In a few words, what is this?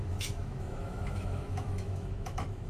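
hand tool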